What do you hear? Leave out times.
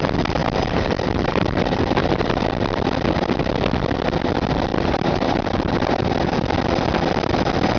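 Helicopter in flight heard from an open, doors-off cabin: steady rotor and engine noise with a constant high whine running through it.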